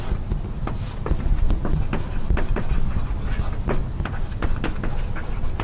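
Writing on a lecture board: a run of irregular short taps and scratchy strokes as an equation is written out.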